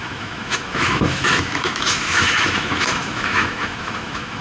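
Pages of a thick paperback booklet being turned by hand: a series of short papery rustles and flicks.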